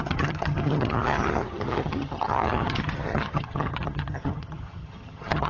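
Black plastic slide-out storage tray being worked free and dragged out of a camper's storage compartment, with repeated knocks and scrapes. Wind buffets the microphone throughout.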